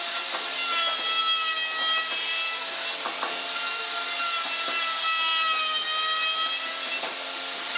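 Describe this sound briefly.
Maktec MT362 electric plunge router running and cutting wood: a high, steady whine that sags in pitch and recovers several times as the bit takes the load, over the hiss of cutting.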